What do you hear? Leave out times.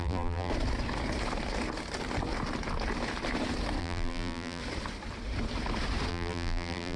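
Mountain bike riding down a rocky, leaf-covered dirt trail: tyres running over dirt, leaves and rocks with many rattles and knocks from the bike, under a heavy wind rumble on the microphone.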